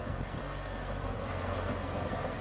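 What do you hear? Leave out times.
The Caterpillar C15 inline-six diesel of a 2007 Sterling L9500 semi tractor runs steadily as the truck moves about.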